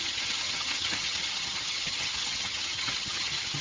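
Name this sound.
frying pan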